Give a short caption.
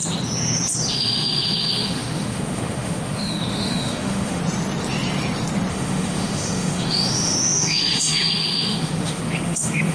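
Small birds chirping: sharp, high chirps throughout.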